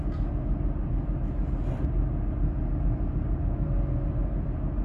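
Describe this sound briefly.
Steady low rumble and hum of running shipboard machinery.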